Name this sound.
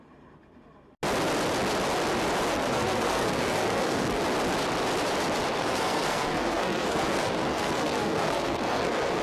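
wind noise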